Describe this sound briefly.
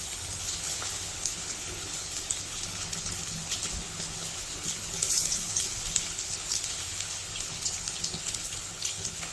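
Battered chicken strips deep-frying in hot oil in a steel wok: a steady sizzle full of fine crackling.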